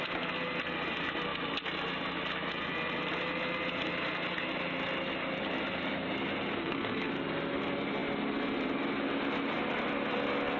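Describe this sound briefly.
Truck-mounted Chinook snowblower running and throwing snow: the steady drone of the Ford 2.3L four-cylinder engine that drives the blower hydraulically, mixed with the pickup's own engine.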